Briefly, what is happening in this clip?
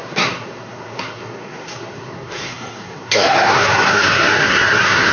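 Clicks and knocks as the motor head and jar of a small electric food chopper are handled and fitted together.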